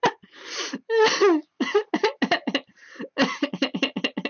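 A woman laughing in a run of short, quick bursts, with a breathy sound about half a second in.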